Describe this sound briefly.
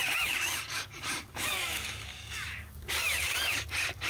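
Gloved hands scraping and patting loose, clumpy soil over planted hyacinth bulbs, with small crumbling ticks.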